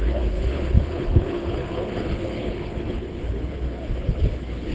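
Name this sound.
wind noise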